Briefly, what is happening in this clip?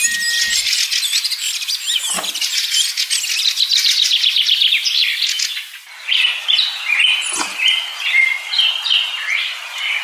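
Small birds chirping over and over.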